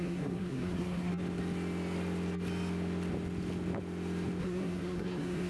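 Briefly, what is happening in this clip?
Tour boat's engine running steadily under way, a low even drone, over the rush of water churning along the hull.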